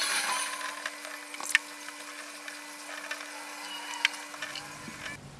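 A cloth rag rubbing over a small steel anvil's coated surface, with a few sharp clicks and a steady low hum behind it. The sound cuts off abruptly about five seconds in.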